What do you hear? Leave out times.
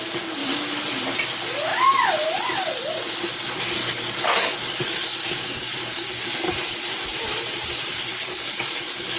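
Chicken and pork pieces sizzling steadily as they are sautéed in a frying pan. They are stirred now and then, with a few sharp knocks of the utensil against the pan.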